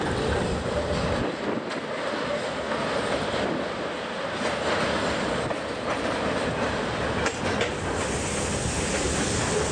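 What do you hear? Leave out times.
Steel freight train rolling past: a steady, loud rumble of wheels on rail, wheels clacking over the rail joints, with stretches of high-pitched wheel squeal.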